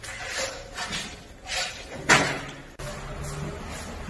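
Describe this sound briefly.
Skateboard rolling and knocking on a concrete floor under a dog standing on it: a string of short scraping knocks.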